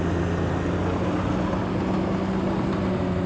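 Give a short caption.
Diesel engine of heavy earthmoving machinery running steadily under load, its pitch dipping and rising again a couple of times.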